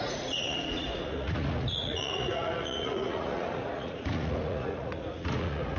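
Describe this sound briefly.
A basketball bouncing on a hardwood gym floor, with players and bench chatting in an echoing gymnasium.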